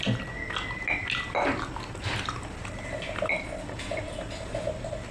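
Eating by hand: fingers picking through pieces of cow's-foot gulai (kikil) in a china bowl, with scattered small wet clicks and smacks.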